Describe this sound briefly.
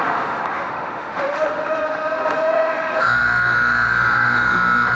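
Ice hockey play in front of the net: skates scraping the ice and sticks and puck clattering.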